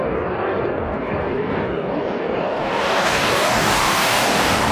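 Twin-engine military fighter jet taking off, its engines running at full power in a continuous jet roar that grows brighter and a little louder about three seconds in as the jet lifts off.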